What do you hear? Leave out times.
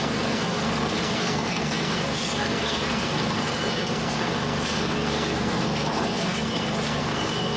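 Twin-shaft shredder running: its drive hums steadily while the hooked blades crunch and tear refrigerator scrap (foam insulation, sheet metal and wire).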